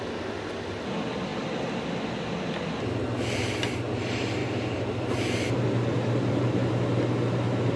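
Low steady drone with hiss that slowly grows louder. A deeper hum comes in about three seconds in, and three short scratchy hisses sound a little after that.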